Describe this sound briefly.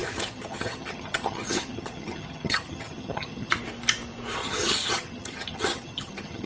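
Close-up eating of a crunchy hard-shell ground beef taco.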